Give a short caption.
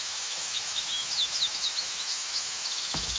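Outdoor ambience: small birds chirping in quick series of short high notes over a steady high hiss, with a few soft low thumps.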